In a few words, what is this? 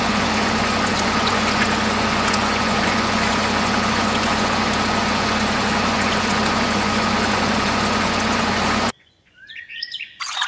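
water pump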